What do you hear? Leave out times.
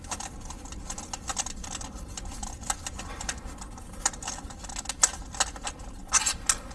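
Light, irregular metallic clicks and taps as the loosened 13 mm bolt of an idler pulley is turned out by hand and the pulley is worked off its mount.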